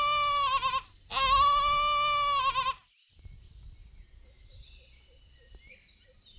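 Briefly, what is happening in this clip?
Sharp clicks and taps.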